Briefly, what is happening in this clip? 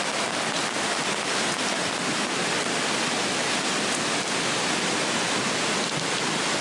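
Steady rushing roar of a river in flood.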